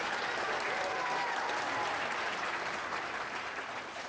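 Congregation applauding, loudest at first and tapering off toward the end.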